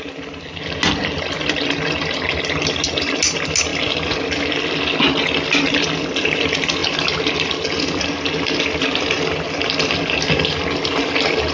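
Vegetable curry sizzling and bubbling in a metal pot, a steady crackle dotted with small pops. A few sharp clicks stand out, the loudest about a second in and two close together near four seconds.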